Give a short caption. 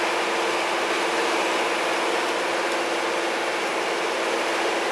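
Engine and road noise inside the cab of a fire truck on the move, a steady drone with a few held engine tones. The sound changes abruptly several times where clips are joined, the low end dropping out and coming back.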